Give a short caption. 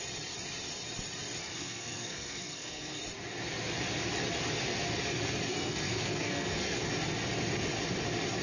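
Band sawmill ripping lengthwise through a teak log, a steady, loud rasping run of the blade through the wood over the machine's motor.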